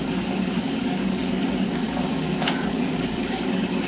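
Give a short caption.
A steady low engine-like drone, such as a motor or vehicle running.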